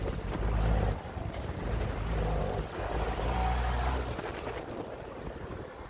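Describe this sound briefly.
Off-road vehicle driving a dirt trail: a low engine rumble under rattling and road noise.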